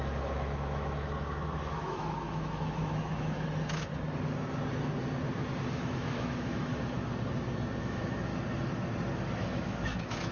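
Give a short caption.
Scania 164L 580's V8 diesel on open exhaust pipes, heard from inside the cab while the truck is under way. The engine note climbs slowly as it pulls and falls away several times, as at gear changes, with a couple of short clicks.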